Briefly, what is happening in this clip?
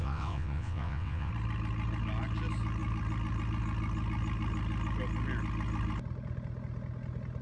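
A 2005 Chevy Silverado's 5.3 L V8 idling steadily through its exhaust.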